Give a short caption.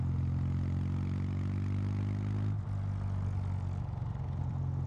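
Kawasaki W800 Street's air-cooled 773 cc parallel-twin engine running through its stock exhaust, ridden up a mountain road under load. The engine note climbs and falls with the throttle, with several brief dips where the pitch drops and picks up again, as at gear changes.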